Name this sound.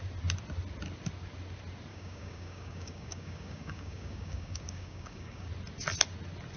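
paper folding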